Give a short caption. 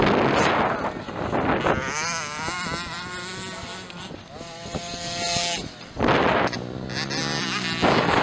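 Small-displacement dirt bikes (mini motos and 65cc motocross bikes) racing past, engines revving, with the pitch rising and falling as the riders work the throttle.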